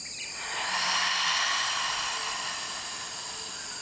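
Calm nature-ambience soundtrack with a steady high insect chorus, cricket-like. A soft hiss swells up about a second in and fades away.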